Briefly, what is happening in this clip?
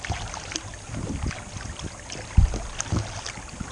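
Paddling a plastic kayak on calm water: irregular paddle strokes and dripping water, over a low rumble, with a few sharp knocks scattered through.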